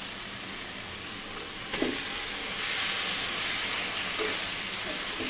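Boiled goat tripe sizzling in hot oil and spice paste in a wok as it is tipped in and stirred with a spatula. There is a single knock about two seconds in, after which the sizzle grows louder.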